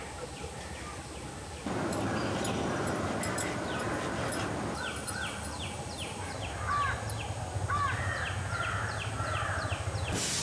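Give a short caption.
Light knife scraping as fish are scaled, with birds calling in the background.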